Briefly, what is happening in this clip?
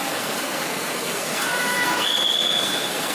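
Spectators yelling to cheer on a swimmer, with long drawn-out shouts over the steady wash of noise in a pool hall.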